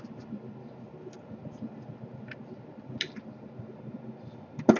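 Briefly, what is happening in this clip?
Scattered clicks and knocks of laptop case parts and tools being handled.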